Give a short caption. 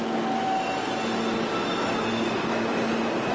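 Alstom-built R160 subway train pulling out of the station: its electric traction motors give a whine that steps upward in pitch as it accelerates.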